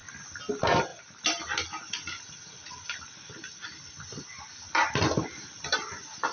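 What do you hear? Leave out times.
Spatula knocking and scraping against a kadai as fried potato chunks are lifted out of hot oil: many sharp, irregular clinks over a faint sizzle of frying oil.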